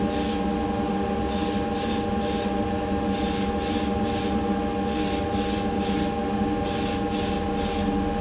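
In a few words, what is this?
spray can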